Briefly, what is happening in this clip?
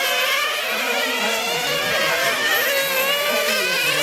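Several 1/10-scale nitro RC touring cars racing, their small two-stroke glow engines screaming and overlapping, each rising and falling in pitch as the cars accelerate, brake and pass.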